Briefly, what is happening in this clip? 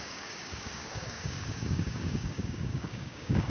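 Steady hiss of a fountain's splashing water, with several strong gusts of wind buffeting the microphone as low rumbles, and faint voices of people nearby.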